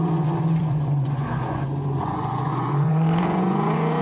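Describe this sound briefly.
1969 Chevrolet Camaro's engine driven hard on an autocross course, heard from inside the car: it revs up on the throttle and falls back for the corners, over and over.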